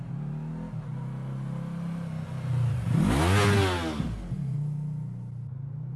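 Yamaha R3's parallel-twin engine through an Akrapovic carbon slip-on exhaust, riding past close by. The engine note swells, rises in pitch and is loudest about three and a half seconds in as the bike goes past, then drops in pitch and falls back to a steadier, quieter note.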